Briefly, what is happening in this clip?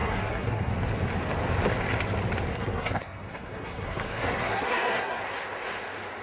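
Steady wash of surf and wind.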